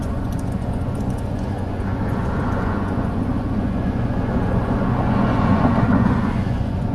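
Steady low hum of a car idling, heard from inside the cabin while it waits at a traffic light, with passing traffic outside. A vehicle going by makes the noise swell to its loudest about five and a half seconds in, then ease off.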